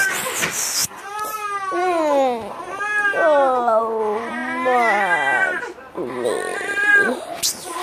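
Long, wavering cries, about five in a row, each one rising and falling in pitch.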